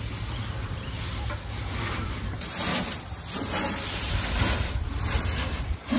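Dry straw rustling and crackling as it is gathered and spread by hand, in several swishes that come louder about halfway through.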